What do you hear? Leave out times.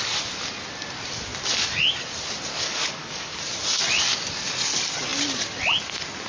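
Pond water sloshing and splashing in short bursts as two boys wade waist-deep, groping for fish by hand.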